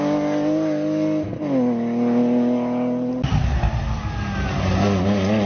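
Rally car engines under hard driving. A BMW E30's engine holds a high, steady note, then drops in pitch about one and a half seconds in. After an abrupt change, a Porsche 911 rally car's engine note wavers up and down.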